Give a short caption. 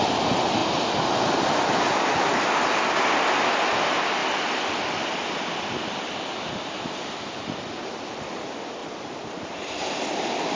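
Ocean surf breaking and washing up a sandy beach.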